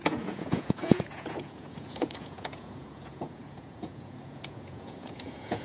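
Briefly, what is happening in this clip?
Handling noise from a phone being held up and moved: scattered light knocks, clicks and rustles, a finger brushing near the microphone, over a faint low hum.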